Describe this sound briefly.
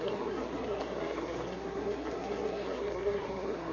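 Aquarium filter running: water trickling and splashing steadily over a constant hum.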